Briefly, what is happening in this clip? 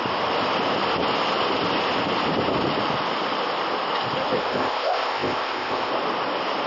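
Sea surf washing against shore rocks, a steady wash with a few brief louder surges.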